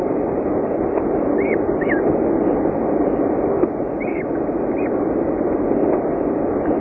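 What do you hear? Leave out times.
Falcon chicks' thin, high begging calls and short chirps as the adult feeds them, over a steady low noise.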